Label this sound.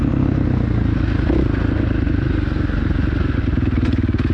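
dirt bike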